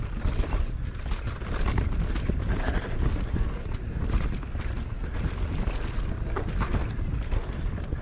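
Mountain bike descending a rough trail at speed: tyres clattering over rocks and dirt and the bike rattling with many small knocks, over a steady rumble of wind on the microphone.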